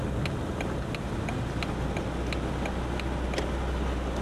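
Jeep Wrangler's turn signal ticking about three times a second through a turn, stopping about three and a half seconds in as the signal cancels. Under it runs a steady low engine and road rumble that firms up as the Jeep pulls away.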